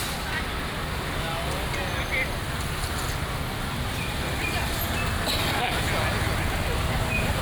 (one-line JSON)
{"title": "Bade St., East Dist., Taichung City - Walking through the traditional market", "date": "2017-03-22 08:28:00", "description": "Walking through the traditional market", "latitude": "24.14", "longitude": "120.69", "altitude": "83", "timezone": "Asia/Taipei"}